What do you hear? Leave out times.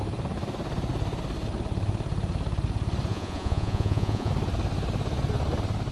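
Propeller of an Embraer Ipanema crop-duster driven by an experimental electric motor, turning during a ground run: a steady rushing whoosh without a combustion engine's firing note.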